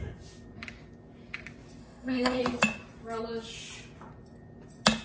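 A measuring spoon clinking against a stainless steel cooker pot as ground spice is added: a few quick, sharp clinks near the end.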